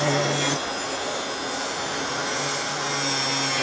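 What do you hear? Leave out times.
Angle grinder with a diamond-rimmed disc cutting dry through the edge of a solid stone composite shower base, with a blower running on the cut.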